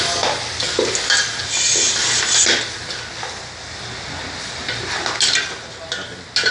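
A wooden spatula stirring and scraping chunks of boiled goat meat around an aluminium pot, with the meat sizzling against the hot bottom and occasional knocks against the pot.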